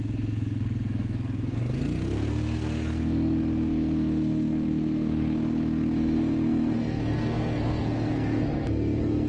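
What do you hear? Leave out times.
Suzuki KingQuad 700 ATV's single-cylinder four-stroke engine running under way, heard from the rider's seat.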